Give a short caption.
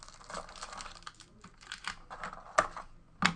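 Trading cards and their cardboard box being handled on a tabletop: light taps, clicks and rustling.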